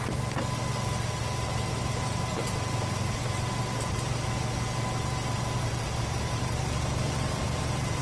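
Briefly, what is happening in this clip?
Subaru Impreza WRX STI's turbocharged flat-four boxer engine idling steadily.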